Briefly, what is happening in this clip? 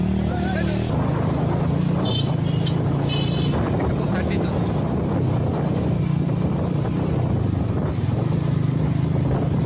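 Street traffic heard from a moving vehicle: continuous vehicle and road noise.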